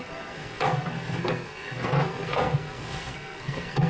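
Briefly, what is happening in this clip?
Drum of a Schaub Lorenz front-loading washing machine turned by hand with clothes inside: irregular thumps and knocks as the drum moves and the laundry tumbles, over a low steady rumble.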